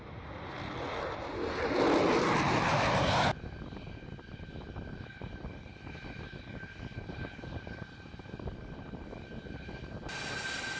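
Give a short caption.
Military jet aircraft engines heard in several edited segments.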